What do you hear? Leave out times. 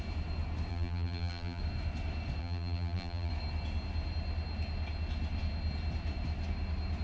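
Indian Railways LHB passenger coaches rolling past on the rails.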